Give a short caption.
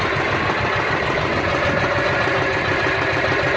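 Engine of a bangka (outrigger fishing boat) running steadily, with an even low pulse.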